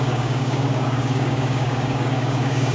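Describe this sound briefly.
Steady low mechanical hum, like a workshop motor or extraction fan running.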